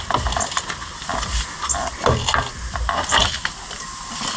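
A case saver being pushed and fitted by hand against an ATV engine case: a few scattered clicks and knocks of the part seating, the sharpest a little over two seconds in and again near three and a half seconds.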